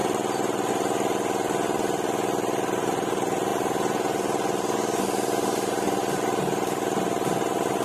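Mahkota MPM-150 B feed pellet mill running under load, belt-driven by its 8 hp single-cylinder engine: a steady, loud engine drone with an even low rhythmic beat as pellets are pressed out.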